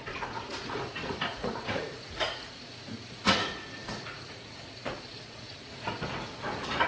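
Plastic bowls, lids and other dishes knocking and clattering as they are rummaged through and pulled out of a lower kitchen cabinet. The knocks come irregularly, the loudest about halfway through, with a quick cluster near the end.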